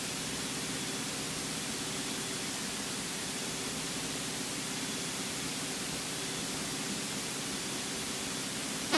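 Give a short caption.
Steady hiss of cockpit noise in a Cessna 172 in flight, with a faint steady hum from the engine underneath.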